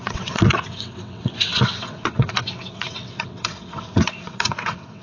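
Computer keyboard keystrokes: irregular, scattered clicks of keys being pressed, with one louder click about three and a half seconds in.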